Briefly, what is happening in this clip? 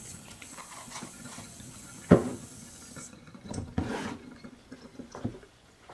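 Kitchen tap running into a stainless steel sink.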